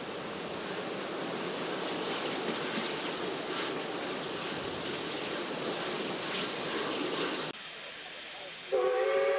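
Steady rush of wind and running noise from a moving steam-hauled passenger carriage, cut off abruptly about seven and a half seconds in; about a second later the steam locomotive's whistle sounds one steady blast lasting about a second.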